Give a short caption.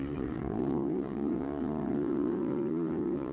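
Motocross bike engines revving up and falling back over and over, more than one bike at once.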